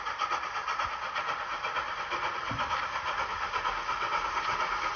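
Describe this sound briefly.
A steam locomotive hauling passenger coaches approaches and grows steadily louder, the noise of its steam and wheels on the rails building as it nears.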